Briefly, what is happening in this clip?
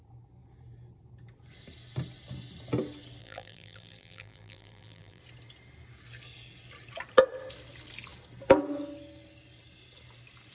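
Kitchen tap running water into a metal saucepan and over rice in a colander in a stainless steel sink, for rinsing the rice.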